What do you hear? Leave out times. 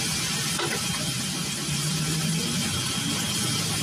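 Chicken and potato pieces frying in an aluminium wok, a steady sizzle, while a metal spatula stirs them, clinking and scraping against the pan now and then. A steady low hum runs underneath.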